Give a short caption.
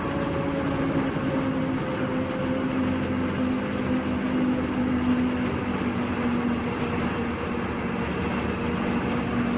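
John Deere 7500 self-propelled forage harvester running steadily under load as it chops corn, a loud engine and chopper drone with a steady tone.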